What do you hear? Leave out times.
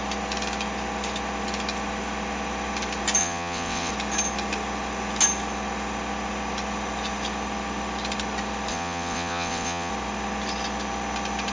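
The engine of the catenary work machine running steadily with a constant hum. Scattered light metallic clicks and taps come from the overhead-line fittings being worked by hand.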